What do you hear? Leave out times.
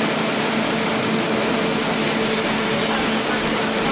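Steady foundry machinery noise: an even hiss with a constant low hum.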